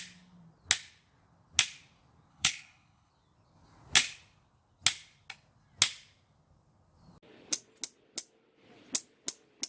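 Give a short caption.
Old, unreinforced plastic box hockey stick blade slammed down on concrete again and again to break it.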